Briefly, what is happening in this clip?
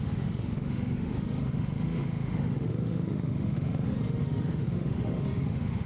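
Motorcycle riding along at a steady pace, heard from on the bike: a continuous engine and road noise with no changes in speed.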